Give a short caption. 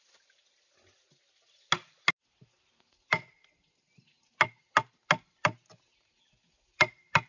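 A mallet striking a steel chisel that is cutting into a tree stump to hollow it out: sharp knocks in quick runs of two to five, with short pauses between, some strikes leaving a brief ring.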